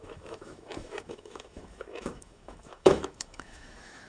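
Scattered rustling and small clicks of things being handled, then one loud knock about three seconds in, as a blue plastic storage box is set down on the wooden workbench.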